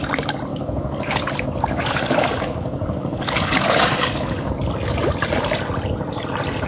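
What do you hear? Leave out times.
Water splashing and trickling as a person wades through a shallow reservoir.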